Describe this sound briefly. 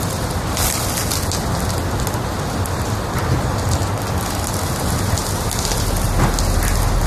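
Wood fire burning in a wood stove: a steady crackling hiss with frequent sharp pops and snaps.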